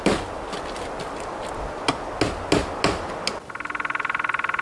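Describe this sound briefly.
Hand-tool blows on wood: sharp knocks in quick groups of three to five.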